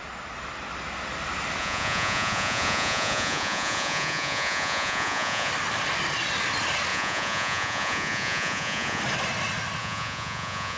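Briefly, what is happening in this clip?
Electric multiple-unit S-Bahn train passing close by at speed.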